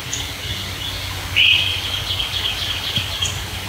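Birds chirping outdoors: one louder rising call about one and a half seconds in, then a quick run of short chirps, over a faint low steady hum.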